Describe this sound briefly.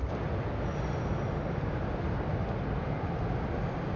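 Large ferries' engines running.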